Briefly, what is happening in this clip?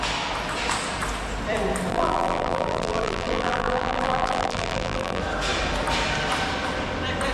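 Table tennis balls being hit back and forth in doubles rallies: a run of sharp clicks as the ball strikes the paddles and bounces on the table, pausing between points.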